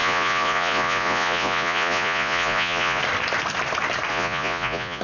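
Audience applauding, the clapping fading and stopping near the end.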